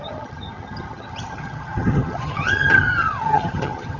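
A young child's high, drawn-out vocal cry that rises and then falls, about three seconds in, just after a few dull knocks as he climbs onto the play frame.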